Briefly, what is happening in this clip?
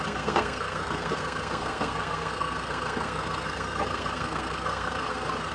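Lift truck (forklift) engine running steadily at idle, with a steady whine over the hum.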